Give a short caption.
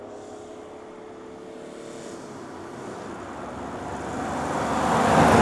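A Škoda Fabia Combi approaching along the road and passing close by.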